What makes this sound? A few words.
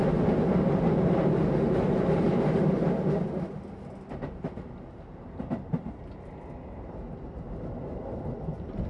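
train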